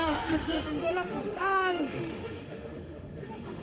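People's voices shouting and calling out in a hall, over crowd chatter. The voices are loudest in the first two seconds and drop away after that, leaving background noise.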